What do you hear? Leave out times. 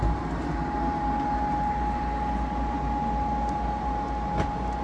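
Steady mechanical hum.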